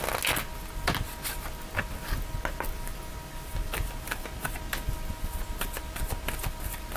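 A deck of cards being shuffled by hand: irregular clicks and flutters of the cards slapping together, with a louder rustle a little under half a second in.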